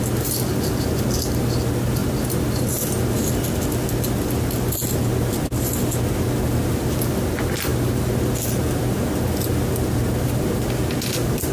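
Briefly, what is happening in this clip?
Brass discs and spacers of an Abloy Disklock clicking and clinking as they are hooked out of the lock core with a pick and dropped into a tray. Scattered light clicks sound over a steady low hum.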